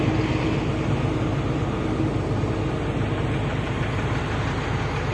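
Diesel engine of a hydraulic excavator running steadily, a low, even drone.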